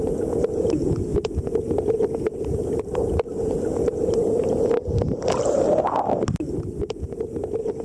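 Muffled underwater sound picked up by a camera held in shallow water: a steady low rumble and hum with many small clicks and crackles, and a brief rising whoosh about five seconds in.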